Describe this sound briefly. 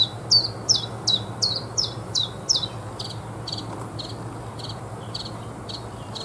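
A small leaf warbler singing.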